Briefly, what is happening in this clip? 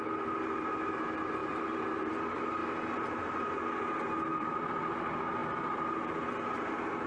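Case 1150M bulldozer's diesel engine and drive running hard under load, heard inside the cab.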